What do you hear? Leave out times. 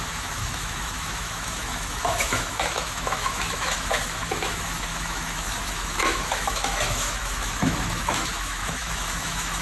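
Beef and vegetables sizzling steadily in a wok.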